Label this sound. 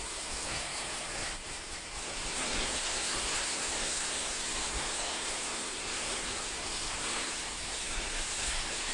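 pressure washer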